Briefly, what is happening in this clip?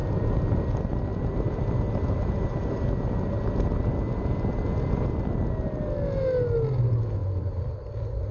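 Skateboard rolling over a concrete path: a steady low rumble from the wheels, with a faint whine riding on top.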